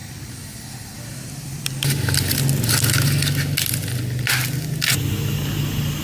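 Crisp crackling and snapping of cabbage leaves and stalk as a head of cabbage is twisted and broken off the plant by hand, a dozen or so sharp cracks with two louder snaps near the end, over a steady low hum.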